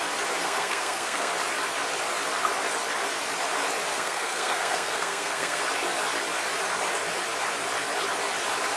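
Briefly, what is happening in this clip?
Shallow, rocky stream rushing and rippling over stones.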